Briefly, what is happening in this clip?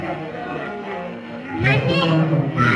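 Children shrieking and calling out at a crowded gathering.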